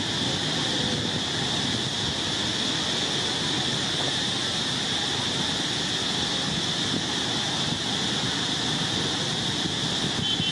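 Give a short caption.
Steady outdoor ambience: a constant high-pitched insect buzz over a low, even rumble.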